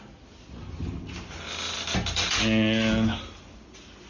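A man's short wordless hum of under a second, about three seconds in, after some faint rustling and a couple of clicks.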